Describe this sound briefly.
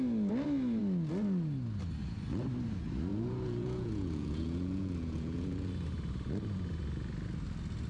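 Engine revved hard over and over.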